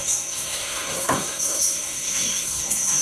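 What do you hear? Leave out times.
Pieces of pork belly sizzling in hot frying oil.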